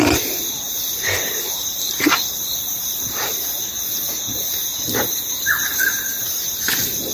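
Insects trilling steadily in the background as two high, steady tones, with one short loud sound right at the start and a few faint knocks scattered through.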